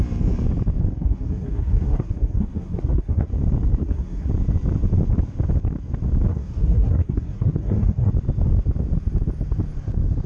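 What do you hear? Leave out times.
Bajaj Discover 150F motorcycle's single-cylinder engine running under way in traffic.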